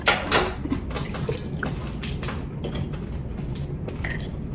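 Forks clinking and scraping on plates while noodles are eaten: a handful of short, quiet clinks and scrapes.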